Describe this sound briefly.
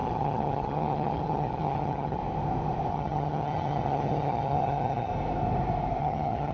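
Kawasaki–CRRC Sifang C151A metro train running at speed through a tunnel, heard from inside the carriage.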